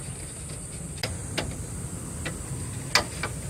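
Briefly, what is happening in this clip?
Several short, sharp clicks and knocks over a steady hiss.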